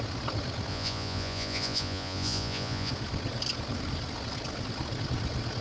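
A knife slicing raw potatoes thin on a cutting board, making light irregular clicks about every half second to second, over a steady low hum.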